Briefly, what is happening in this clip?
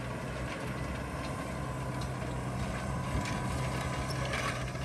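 Tractor engine running steadily under load while pulling a plough through pasture ground.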